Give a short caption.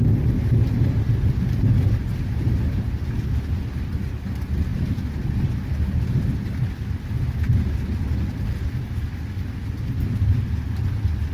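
Thunder rumbling low and long, swelling and fading several times, over the steady patter of rain.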